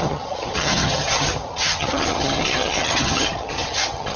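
Kitchen containers and lids being handled and moved about: scattered light knocks and rustles, a few of them a little sharper.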